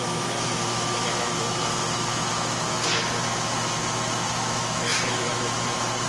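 Thermoforming machine running with a steady hum, broken by three short hisses about two seconds apart from about three seconds in.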